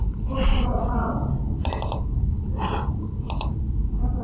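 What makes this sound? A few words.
computer mouse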